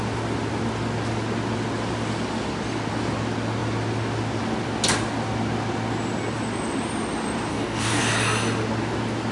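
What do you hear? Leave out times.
Steady low hum of Hanshin 1000-series electric trains standing at the platform, their onboard equipment running while stopped.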